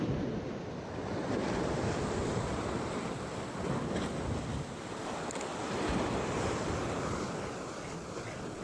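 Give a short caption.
Sea waves surging in and breaking against a rocky shore.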